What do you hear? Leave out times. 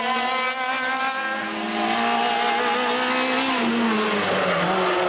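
Hatchback rally car's engine revving hard on a tarmac stage, its pitch climbing and dropping again and again with throttle and gear changes.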